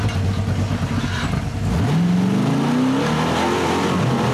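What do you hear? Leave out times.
Big-block V8 engine of a custom rock-crawling truck on Rockwell axles, revved hard again and again as it climbs a rocky trail: loud throughout.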